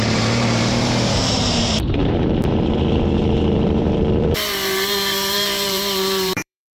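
Diesel engine of a log truck running under way, then, about four and a half seconds in, a chainsaw running at a steady high pitch while cutting a log for about two seconds before it cuts off abruptly.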